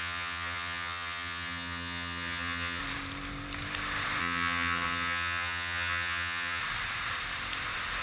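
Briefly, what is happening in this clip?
Dirt bike engine revving up through the gears in several rising runs, partly buried under heavy wind rush on the camera's microphone.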